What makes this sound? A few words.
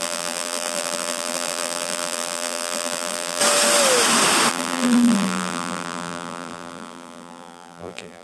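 blower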